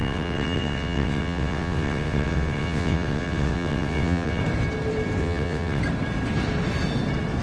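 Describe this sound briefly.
CSX freight train of tank cars and boxcars rolling past a grade crossing: a steady rumble of steel wheels on rail with clickety-clack over the joints.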